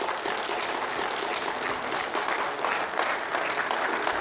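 Audience applauding, with the clapping thinning out into more separate claps toward the end.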